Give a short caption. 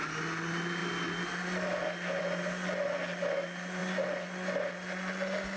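Electric blender running steadily, grinding peeled garlic cloves in cooking oil into a smooth paste.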